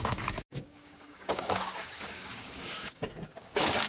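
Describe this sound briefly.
Car tyre rolling over and crushing small objects.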